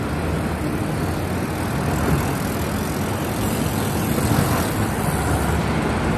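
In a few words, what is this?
background noise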